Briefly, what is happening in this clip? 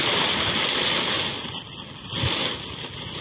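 Black plastic tarp rustling as it slides over the ground.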